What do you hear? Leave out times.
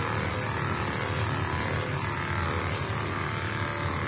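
Electric pet hair clippers running with a steady buzz as they are pushed through a long-haired cat's fur.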